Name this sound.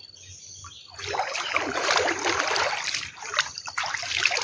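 water splashing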